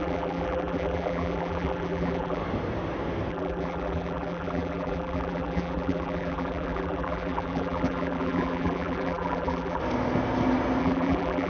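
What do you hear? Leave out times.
Eight-car JR Kyushu 415 series electric multiple unit pulling away from a station platform: a steady running noise of motors and wheels on the rails.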